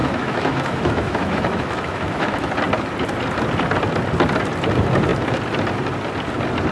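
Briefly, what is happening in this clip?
Steady rain on a window: a dense, even patter of drops with no let-up.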